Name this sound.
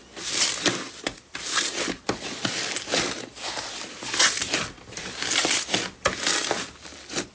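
slime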